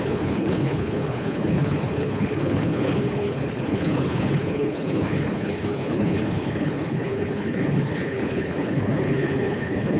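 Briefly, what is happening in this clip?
Freight train of TTX cars rolling past: a loud, steady rumble of steel wheels on rail, with clicking over rail joints and a faint high squeal now and then.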